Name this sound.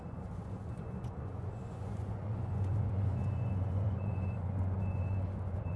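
truck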